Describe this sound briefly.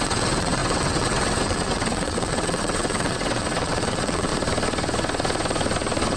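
Helicopter engine and rotor noise, a steady unbroken drone with a thin high whine.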